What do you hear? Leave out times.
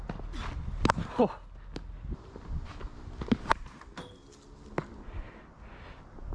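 Cricket net practice heard from the batter's end: a run of sharp, irregular knocks from the leather ball pitching on the artificial turf, meeting the bat and hitting the netting, with footsteps between deliveries.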